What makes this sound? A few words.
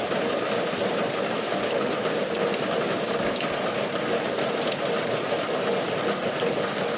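rain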